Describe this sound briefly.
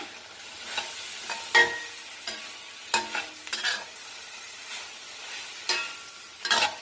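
Shrimp, tempeh and vegetables sizzling in a stainless steel wok over a gas burner.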